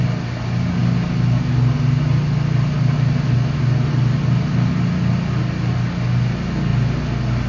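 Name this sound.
motor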